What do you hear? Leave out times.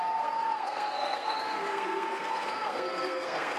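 An audience giving a standing ovation.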